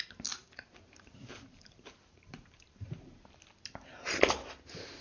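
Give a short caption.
Close-miked eating sounds: a person chewing soft dhido and sisnu (nettle soup) taken by hand, with wet smacking and chewing throughout.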